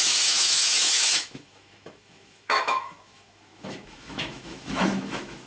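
Aerosol can of brake cleaner sprayed onto a cloth rag: one steady hiss of about a second and a half, then a short second burst just before three seconds in. In the last couple of seconds the rag rubs back and forth on the dryer's enamel top.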